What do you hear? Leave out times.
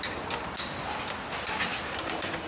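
Small metallic clicks and clinks of a 10 mm hex tool working the drain plug out of the ZF 6HP automatic transmission's oil pan, scattered irregularly.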